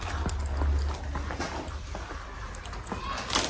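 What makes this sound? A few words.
rustling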